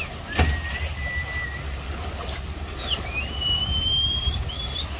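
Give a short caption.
A person whistling a repeated call to lure monkeys: a level whistled note alternating with a higher note that slides upward, several times over.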